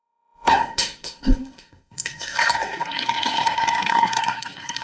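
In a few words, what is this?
beer pour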